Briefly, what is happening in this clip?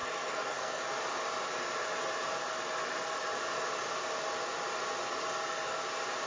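Handheld hair dryer blowing hair dry over a round brush: a steady rush of air with a steady whine, dipping briefly a couple of times.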